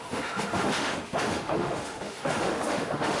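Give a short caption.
Repeated thuds of wrestlers' bodies hitting the ring canvas, with voices shouting over them.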